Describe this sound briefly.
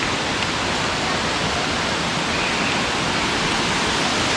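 Waterfall rushing without a break: a steady, even hiss of falling water.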